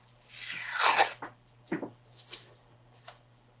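Adhesive tape pulled off its roll in one long rasping peel lasting about a second, followed by a soft knock and a few light crinkles and ticks.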